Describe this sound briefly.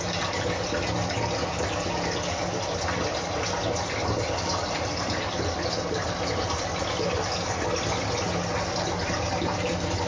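A thin stream of water pouring steadily into an aquarium, splashing and bubbling at the surface.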